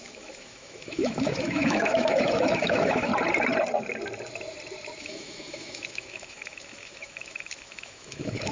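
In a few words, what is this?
scuba bubbles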